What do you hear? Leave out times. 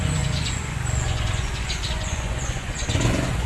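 A bird chirping faintly.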